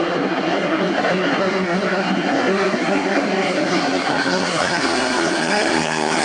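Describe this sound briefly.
Four speedway bikes' 500cc single-cylinder methanol engines racing around the track, a loud, continuous drone whose pitch bends up and down as the riders power through the turns.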